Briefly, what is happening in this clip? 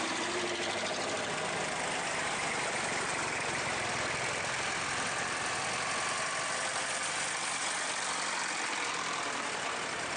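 Vintage tractor engines running at low speed as the tractors drive past one after another in a parade.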